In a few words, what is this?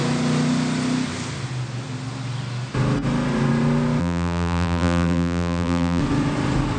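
car engine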